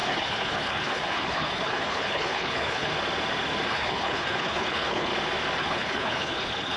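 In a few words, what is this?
fire engine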